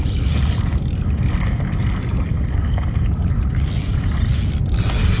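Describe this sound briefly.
Steady low rumble of wind buffeting the microphone.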